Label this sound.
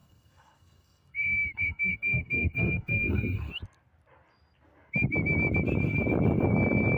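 whistle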